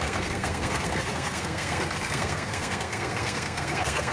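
Inside a vehicle cab driving on a rough gravel road: a steady rumble with constant rattling and clattering, and two sharper knocks near the end.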